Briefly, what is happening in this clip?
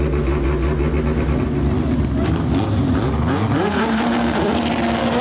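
Naturally aspirated Honda Civic drag car's four-cylinder engine held at high revs, dipping and climbing in pitch several times.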